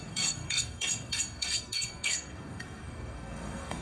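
A butcher's knife being honed against a cleaver blade: about eight quick metallic clinks, roughly three a second, that stop about two and a half seconds in.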